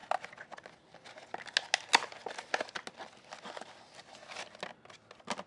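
White paper wrapping crinkling and rustling as it is handled by hand, in irregular sharp crackles, loudest about one and a half seconds in and again near the end.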